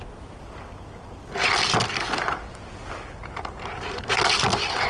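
Two short scraping, rustling bursts, about a second each, of a hand and sleeve moving over a tabletop and plastic toy track.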